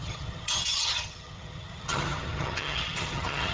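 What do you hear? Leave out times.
Scattered knocks and clatter.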